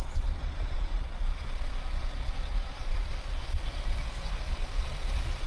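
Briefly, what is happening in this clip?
Steady low rumble of road and wind noise from a car being driven.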